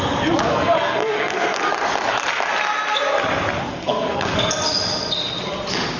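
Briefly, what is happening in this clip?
Live game sound of an indoor basketball game: a ball dribbled and bouncing on the gym floor with sharp repeated bangs, sneakers squeaking, and players' voices calling out. All of it echoes in the large hall.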